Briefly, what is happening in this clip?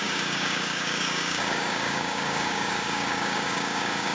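Small gasoline engine of a portable pressure washer running steadily, its tone shifting abruptly a few times.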